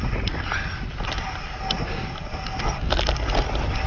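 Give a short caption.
Mountain bike ridden over rough singletrack: wind buffets the microphone over a steady tyre rumble, with frequent knocks and rattles from the bike as it hits bumps.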